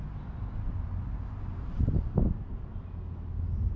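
Steady low outdoor rumble with a faint hum, with two brief low thumps close together about two seconds in.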